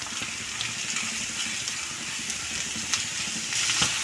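Diced raw chicken and chopped onions frying faintly in a pan, with a few light knocks and scrapes of a wooden spatula turning them.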